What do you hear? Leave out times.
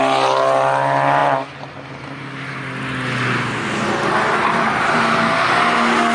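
Two cars passing on track in turn, engines pulling steadily through the corner.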